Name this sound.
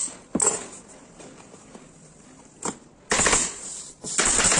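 scissors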